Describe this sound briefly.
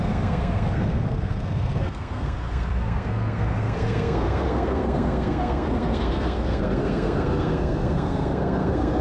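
Motor vehicle engine running amid road traffic noise.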